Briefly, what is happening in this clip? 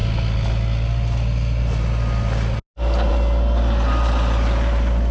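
Cat 303.5 mini excavator's diesel engine running steadily under working load.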